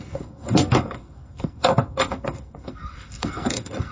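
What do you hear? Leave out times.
Small ratchet wrench with a stubby 10 mm socket clicking as it backs out a bumper bolt in the wheel well.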